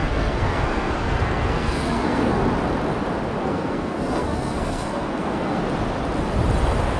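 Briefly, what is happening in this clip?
Fast river rapids rushing steadily, with wind rumbling on the microphone.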